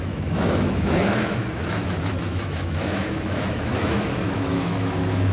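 Monster truck's supercharged V8 engine revving hard as the truck drives and spins on the dirt, its pitch rising and falling and climbing again near the end.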